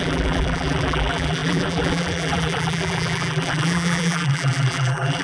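Quadcopter's electric motors and propellers whirring close to the onboard camera, a steady multi-tone hum over a rushing hiss; from about four seconds in the pitch wavers up and down as the throttle changes.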